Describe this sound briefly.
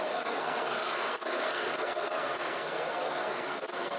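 Scattered small clicks and light handling noises from hand work on the underside of the transmission, over a steady background hiss.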